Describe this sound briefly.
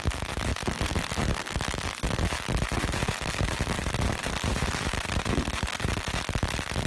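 Hanging strings of red Chinese firecrackers going off in a loud, dense, rapid crackle of bangs.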